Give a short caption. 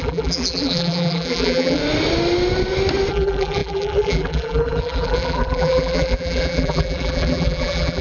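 Electric go-kart motor whining as the kart is driven flat out, the pitch rising and falling with speed over a constant hiss of tyre and wind noise.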